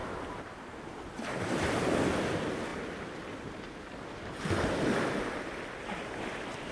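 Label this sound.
waves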